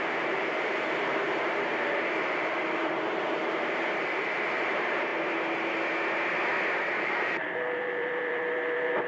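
CB radio receiver's speaker hissing with loud static and several steady heterodyne whistles from overlapping carriers on channel 28. About seven and a half seconds in, the noise changes as a different carrier with its own steady tones comes in.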